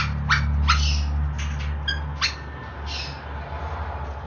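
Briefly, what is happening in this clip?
A German Shepherd barking repeatedly and a caique parrot squawking, in quick sharp bursts that come and go, raising the alarm at something outside.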